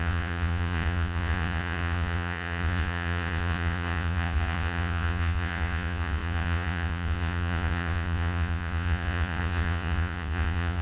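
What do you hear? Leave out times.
Mercedes-Benz W126 car being driven at a steady pace: a constant low engine and road rumble with an even hiss over it and no revving.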